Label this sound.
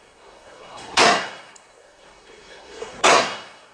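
pistol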